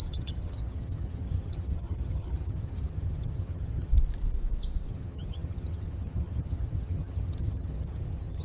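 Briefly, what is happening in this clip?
Chestnut-rumped Thornbills calling: a string of short, high, thin chirps that slide downward in pitch, often coming in quick twos and threes.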